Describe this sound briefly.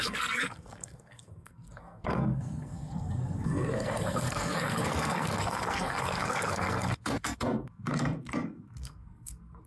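Cooking sounds.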